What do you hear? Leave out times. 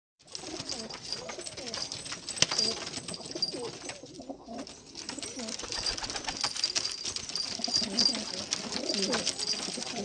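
Several domestic pigeons cooing in a loft, their low warbling coos overlapping one another, with a faint high steady tone behind them.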